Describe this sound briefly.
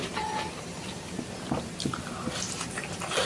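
Close-up mouth sounds of a person eating soft food by hand, tomato with chicken: chewing with a few short wet clicks and smacks scattered through, over a low steady hum.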